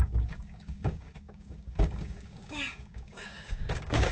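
Heavy lead-acid boat battery being hauled up and set down on a wooden table: a series of knocks and thumps with some scraping, the loudest thump about four seconds in.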